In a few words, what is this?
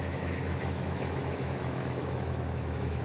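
aircraft engine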